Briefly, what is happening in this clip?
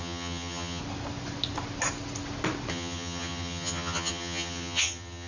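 Scattered small metallic clicks and ticks of a jeweller's screwdriver and tiny screws being handled while the top-cover screws of a Kodak Retina Reflex IV camera are taken out.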